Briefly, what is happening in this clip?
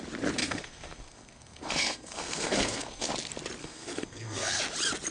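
The zip of a fabric fishing-rod holdall being pulled open in several rasping strokes.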